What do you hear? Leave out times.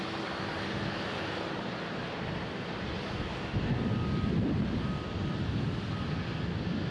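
Steady drone of heavy machinery running, with a low hum.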